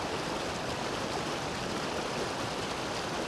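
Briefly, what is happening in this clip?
Rushing stream water, a steady loud noise.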